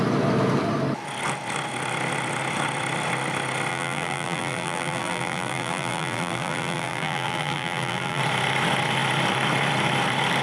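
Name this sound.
band saw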